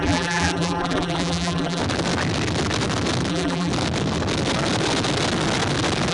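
Fireworks finale barrage: a loud, unbroken wash of overlapping booms and crackles with no gaps between bursts.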